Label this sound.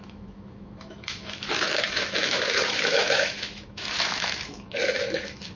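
plastic bag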